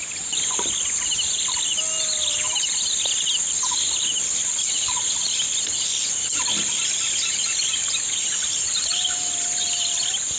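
Rural swamp ambience: a steady high-pitched drone of insects with many small birds chirping, and two short whistled notes, one about one and a half seconds in and one near the end.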